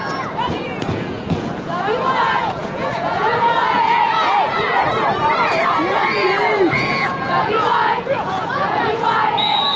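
Football crowd and sideline players yelling and cheering, many voices overlapping, getting louder about one and a half seconds in. A single thump comes about half a second in.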